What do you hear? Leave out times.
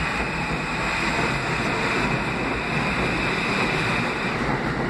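R160B subway train cars pulling out and rolling past close by: a steady rushing rumble of wheels on rail.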